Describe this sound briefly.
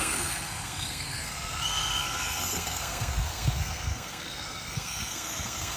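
1/10-scale RC touring cars racing round a cone course, their motors whining and rising and falling in pitch as the cars accelerate, brake and pass by.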